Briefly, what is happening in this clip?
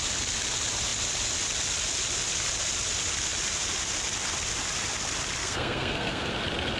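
Seasonal waterfall cascading over mossy boulders, running high with snowmelt and rain: a steady rush of falling, splashing water.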